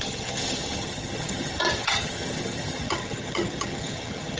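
Squirrel pieces and chopped onions sizzling as they brown in an aluminum pot, stirred with a metal spoon that scrapes and clinks against the pot about six times, the two loudest knocks close together about two seconds in.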